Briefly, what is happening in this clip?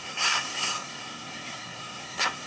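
Moringa-leaf flatbread dough sizzling on a hot cast-iron griddle.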